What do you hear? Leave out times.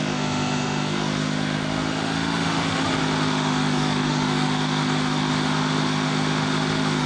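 Briggs & Stratton 16 hp opposed-twin engine of a 1990 Montgomery Ward lawn tractor running steadily while the tractor is driven, its pitch rising and falling slightly a few times.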